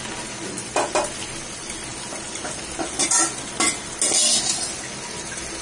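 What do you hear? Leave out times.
A metal spoon clinking and scraping against a frying pan in several short bursts as vegetables are spooned onto rice, over the steady bubbling hiss of the rice simmering in water.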